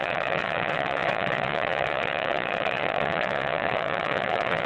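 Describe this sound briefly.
US Navy Sikorsky MH-60 Seahawk helicopter running on the ground with its main rotor turning: steady, loud turbine and rotor noise.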